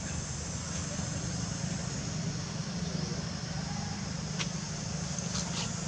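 Steady outdoor background: a low rumble like a distant running engine under a constant high hiss, with a few faint clicks about two-thirds of the way through.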